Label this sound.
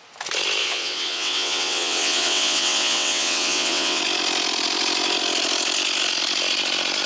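chainsaw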